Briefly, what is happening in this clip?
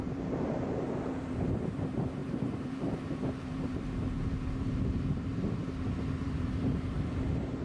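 Steady drone of a car ferry's machinery on the open deck at sea, with a constant low hum and wind buffeting the microphone.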